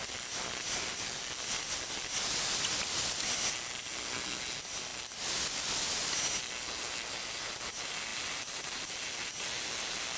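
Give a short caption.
Gouge cutting a spinning red mallee burl on a wood lathe: a steady hissing shear of wood, rising and falling in strength as the cut goes on.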